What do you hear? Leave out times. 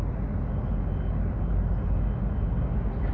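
Steady low rumbling harbour ambience, with a faint high-pitched tone that comes and goes.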